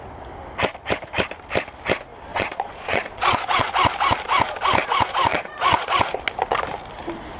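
Airsoft guns firing a rapid string of single shots, about three or four sharp cracks a second, starting about half a second in and stopping about a second before the end.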